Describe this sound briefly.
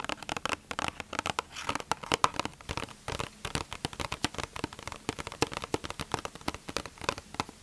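Fingernails tapping and scratching on a small cardboard box in quick, dense taps.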